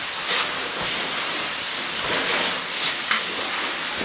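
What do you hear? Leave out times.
Steady rushing of an underground waterfall filling a cave chamber.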